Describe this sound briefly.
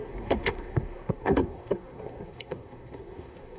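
Hand work at an Opel Zafira A's plastic glovebox: a screwdriver undoing its screws, with scattered clicks, taps and knocks of tool, screws and trim.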